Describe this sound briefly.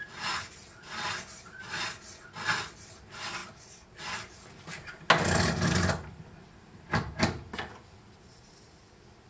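Sharpening stone on a guided sharpening jig's rod, stroked back and forth along the steel edge of a tracker knife.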